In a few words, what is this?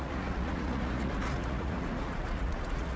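vehicle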